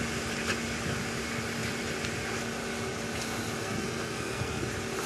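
Small DC water pump and heatsink cooling fan of a Peltier mini-fridge running with a steady hum, the pump circulating water through the cooling blocks.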